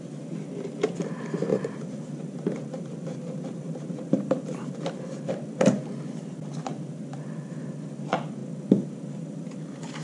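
Scattered plastic clicks and knocks as the parts of a Dyson V6 cyclone assembly are rocked loose and handled, the sharpest about 5.5 and 8.5 seconds in, over a steady background hiss.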